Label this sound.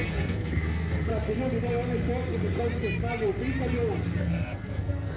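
race car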